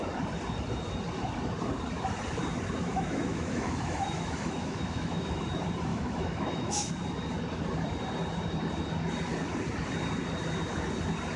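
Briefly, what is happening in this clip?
JR West 223 series 1000 EMU running at high speed on the main line, heard from inside: loud, steady running noise with a steady high whine, a sound likened to an airplane.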